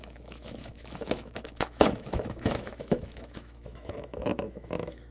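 Clear plastic shrink wrap being peeled and crinkled off a cardboard trading-card box, in irregular crackles with a sharp crack about one and a half seconds in, dying away near the end.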